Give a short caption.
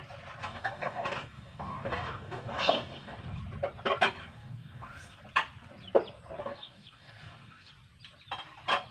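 Chickens clucking: short calls scattered throughout.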